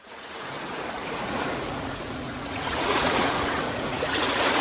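Ocean surf washing in, fading up from silence at the start and swelling about three seconds in and again near the end.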